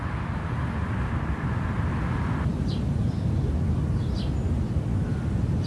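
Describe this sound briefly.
Outdoor town ambience: a low rumble that grows steadily louder.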